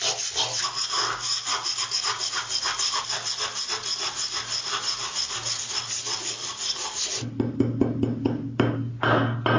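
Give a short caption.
Rust being scrubbed off old metal oil-lamp parts by hand with a wire brush and scraper: fast, continuous back-and-forth rasping strokes.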